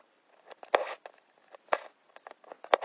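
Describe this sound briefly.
Hand embroidery.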